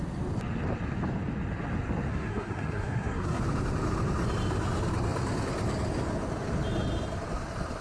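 Steady road-traffic noise from motorcycles, trucks and auto-rickshaws, heard with wind on the microphone of a camera riding on a moving bicycle's handlebar. The sound changes abruptly about half a second in and again about halfway through.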